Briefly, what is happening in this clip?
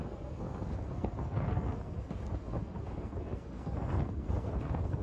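Passenger train rolling along the track, heard from an open-air car: a steady rumble of the wheels with irregular clicks as they cross rail joints.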